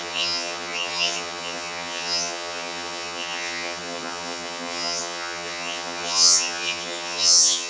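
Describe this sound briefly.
Rainbow lorikeets chattering with short, shrill chirps and screeches, scattered throughout.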